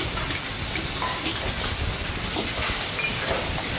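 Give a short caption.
Flat noodles with bean sprouts and chives sizzling in a large wok as two metal ladles stir and toss them: a steady frying hiss with scattered scrapes and clicks of metal on the wok.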